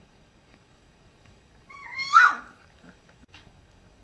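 A 20-day-old golden retriever puppy gives one short, high-pitched squeal about halfway through while playing with its littermates.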